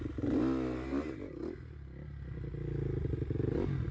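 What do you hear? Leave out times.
Dirt bike engine running.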